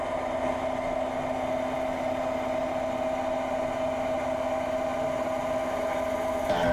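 CNC machine cutting acrylic: a steady machining whine from the spindle and cutter, shifting slightly near the end.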